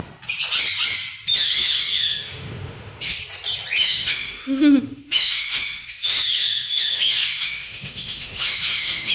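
A flock of budgerigars and other small pet parrots in cages and an aviary, screeching and chattering loudly and almost without pause. They are agitated while escaped birds are being chased and netted around the room.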